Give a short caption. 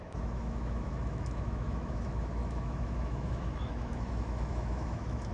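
Steady low drone of a semi-truck's diesel engine and road noise inside the cab while driving on a highway.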